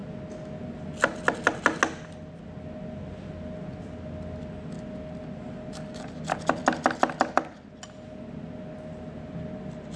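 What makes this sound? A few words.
room hum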